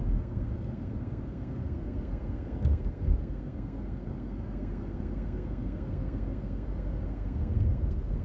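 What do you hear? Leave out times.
Car interior road noise as picked up by a dashboard camera: a steady low rumble of engine and tyres.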